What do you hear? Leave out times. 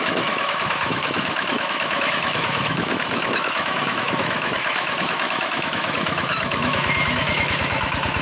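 Old tractor engine running steadily under plowing, with a fast, even firing beat and now and then a sharp click.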